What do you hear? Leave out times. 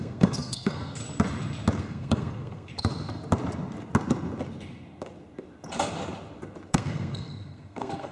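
A basketball being dribbled and bounced on a hardwood sports-hall floor, a quick run of sharp bounces echoing around a large hall, with short high squeaks of sneakers on the floor.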